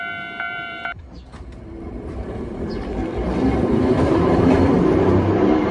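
A crossing alarm rings in quick, even strokes and cuts off about a second in. Then the Hankai Tramway Mo161 tram, with nose-suspended traction motors, draws near, its running noise and motor hum growing louder from about one and a half seconds in until it is close and loud.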